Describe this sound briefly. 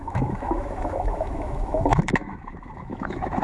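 Muffled underwater sound heard through a waterproof camera housing: water swirling and gurgling, with many scattered sharp clicks and knocks.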